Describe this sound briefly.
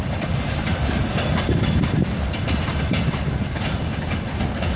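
Open freight wagons of a long freight train rolling past, their wheels rumbling and clattering on the rails in a steady run, with a few louder knocks.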